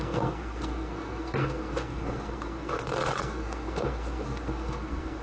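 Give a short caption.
Small cardboard box being opened by hand: a few sharp clicks and taps as the flaps are worked free.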